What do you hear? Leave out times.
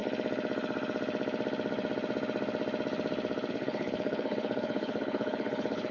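Power Craft 3 hp air compressor running steadily, its electric motor driving the pump to fill the 120-litre tank.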